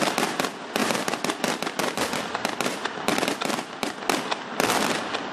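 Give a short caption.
Fireworks display: aerial shells bursting overhead in a dense, unbroken barrage of bangs and crackles.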